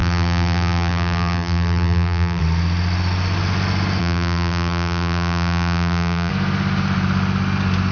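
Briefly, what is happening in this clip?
John Deere 8200T tracked tractor's 8.1-litre inline six-cylinder diesel working hard, pulling a plough through deep mud.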